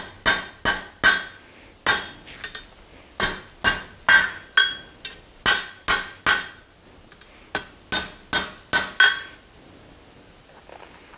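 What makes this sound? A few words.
hammer on anvil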